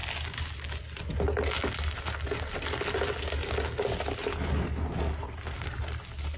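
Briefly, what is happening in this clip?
Blocks of dyed gym chalk being crushed and crumbled by hand into powder: a continuous run of soft, close crunches and crackles, with a steady low hum underneath.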